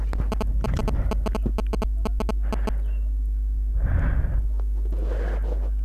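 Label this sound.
computer clicks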